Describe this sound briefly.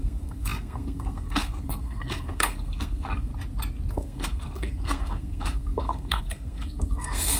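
A person chewing and biting mouthfuls of Indomie noodles and Spam.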